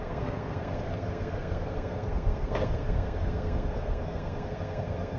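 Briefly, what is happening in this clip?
Bobcat skid steer's diesel engine running steadily with a steady whine as the machine is driven on pallet forks.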